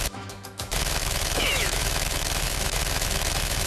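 Rapid automatic gunfire, a dense continuous rattle of shots with a brief pause about half a second in. A few short falling tones cut through it near two seconds in and again at the end.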